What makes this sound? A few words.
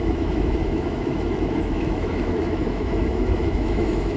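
ambient noise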